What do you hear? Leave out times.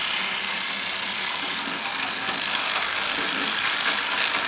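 Model Milan streetcars running on the track: a steady whir from their small motors and gears, with occasional clicks.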